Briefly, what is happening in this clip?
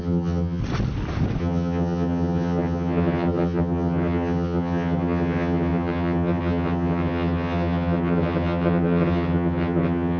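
Wind buffeting the microphone out on open water: a loud, steady low rumble.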